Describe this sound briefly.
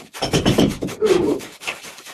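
Hand tool scraping and carving wet sand-and-cement on a ceiling, in irregular rough strokes with short pauses.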